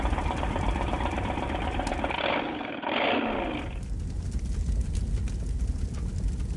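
An engine running with a steady deep rumble. For the first half a loud rushing whoosh lies over it, sweeping downward about three seconds in before dropping away and leaving the rumble on its own.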